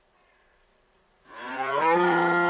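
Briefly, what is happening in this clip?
Red deer stag roaring in the rut.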